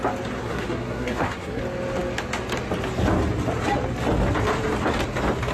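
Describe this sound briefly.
Heavy machinery runs steadily with a hum and a whine.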